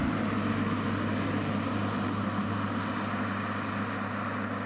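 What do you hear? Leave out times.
Porsche 911 Turbo's twin-turbo flat-six engine running at a steady pace as the car drives past and pulls away up the road, its sound easing slightly as it recedes.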